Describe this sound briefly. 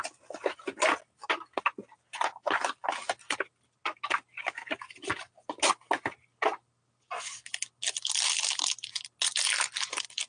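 Handling a hobby box of hockey trading cards, with rustling and crinkling wrap, cardboard clicks and packs set down on a mat.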